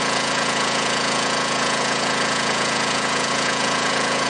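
Honda EU2200i inverter generator's single-cylinder engine running steadily on propane under load from a heat gun, with the heat gun's blower hiss mixed in.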